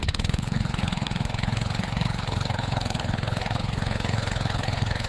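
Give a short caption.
Sears Suburban garden tractor engine running steadily while the tractor pushes snow with its front blade.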